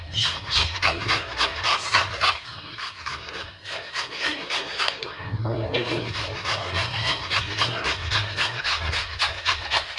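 Unripe saba banana rubbed quickly up and down a stainless steel grater, a run of rhythmic rasping strokes. It pauses briefly about three and a half seconds in and again near the end.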